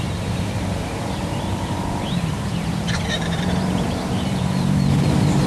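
Eastern wild turkey gobbler gobbling once, a short rattling call about halfway through. Songbirds chirp in the background, and a low steady hum builds toward the end.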